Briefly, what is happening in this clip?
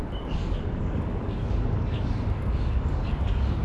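Birds chirping in short, repeated calls over a steady low rumble.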